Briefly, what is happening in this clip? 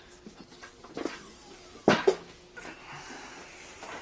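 A chair being brought over and set down: a run of scattered knocks and clunks.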